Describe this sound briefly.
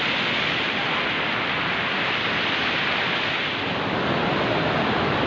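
Stream water rushing steadily over rocks in a small waterfall cascade, heard close by and loud.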